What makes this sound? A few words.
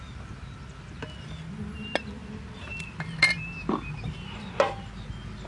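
cleaver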